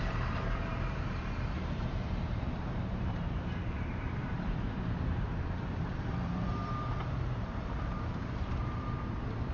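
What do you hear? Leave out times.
Busy city street traffic: a steady rumble of cars, trucks and buses passing.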